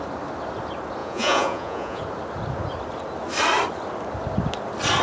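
A man breathing out sharply and forcefully three times, about two seconds apart, in time with his reps of a two-kettlebell exercise.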